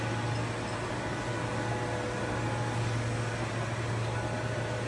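Polyethylene film blowing machine running steadily: a constant low hum under an even mechanical noise.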